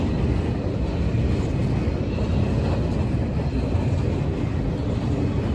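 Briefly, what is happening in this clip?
Freight train passing close by.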